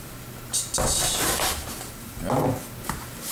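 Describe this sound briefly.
A cardboard shipping box being handled after its tape is slit with a large Sebenza folding knife.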